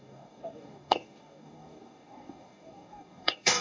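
A metal baseball bat striking a tossed ball near the end, a sharp metallic ping with a brief ring. A single sharp click comes about a second in.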